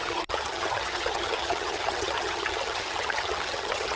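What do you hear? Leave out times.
Shallow rocky stream running over stones: a steady rush of flowing water.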